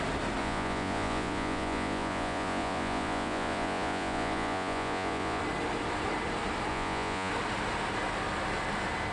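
Case IH 8250 Axial-Flow combine harvesting wheat at close range: a loud, steady din of engine and threshing machinery, with a faint steady whine running through it.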